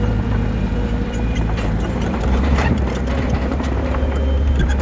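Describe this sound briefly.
Komatsu bulldozer's diesel engine running steadily under work.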